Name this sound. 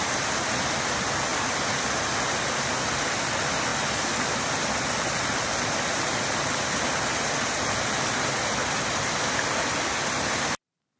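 river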